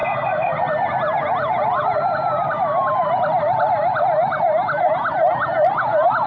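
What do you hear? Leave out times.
Several police sirens sounding together, slow falling wails overlapping one another.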